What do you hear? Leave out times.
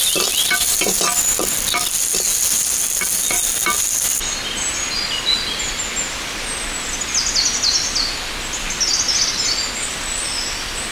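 Pirandai stems and dried red chillies sizzling as they are stir-fried in a clay pot, a steel ladle clicking and scraping against the pot. The frying comes in two stretches, with birds chirping in the quieter stretches between.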